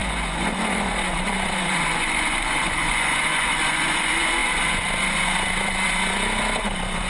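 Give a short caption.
Shifter kart's two-stroke engine at full racing speed, heard onboard over wind rush: the pitch climbs through each gear and drops sharply at every upshift.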